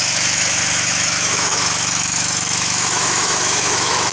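Water tanker truck's engine running steadily to drive the pump feeding a hose, with the hiss of the water jet spraying.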